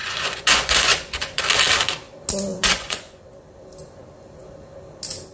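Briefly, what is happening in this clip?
Metal dirham coins clinking against each other as they are picked up and set onto stacks by hand, in quick runs of clicks.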